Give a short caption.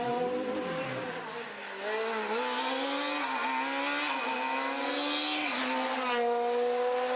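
Ford Fiesta S2000 rally car's high-revving, naturally aspirated 2.0-litre four-cylinder engine driven flat out. The revs climb and drop abruptly at each gear change, and the pitch falls steeply as the car passes close by.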